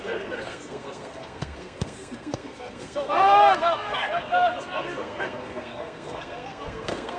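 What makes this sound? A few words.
football players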